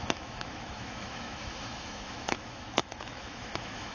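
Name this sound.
steam whistle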